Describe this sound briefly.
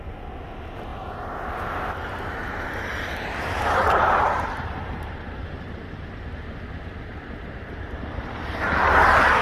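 Cars passing on the road.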